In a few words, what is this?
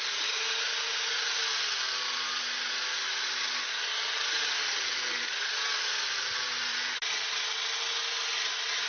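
angle grinder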